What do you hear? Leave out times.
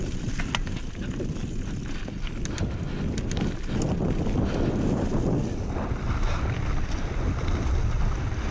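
Wind buffeting the camera microphone on a fast mountain-bike descent, over a steady rumble of tyres on the trail.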